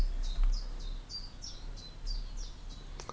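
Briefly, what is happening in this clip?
A small bird singing.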